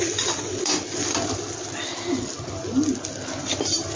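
Sliced mango pieces frying in oil in a kadai with a steady sizzle. A metal spatula stirs them, clicking and scraping against the pan a few times.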